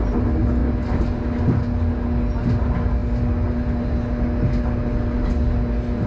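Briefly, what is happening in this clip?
Hakodate city streetcar running along its street track, heard from inside the car: a steady low rumble of wheels on rail under an even electric hum, with scattered short clicks and rattles.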